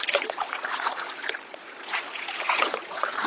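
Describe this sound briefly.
Kayak paddle dipping and splashing in the water, with water trickling and dripping in quick, irregular splashes.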